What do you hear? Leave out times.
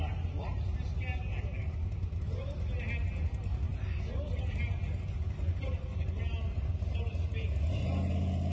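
Cadillac CTS coupe's engine running steadily at the drag-strip start line.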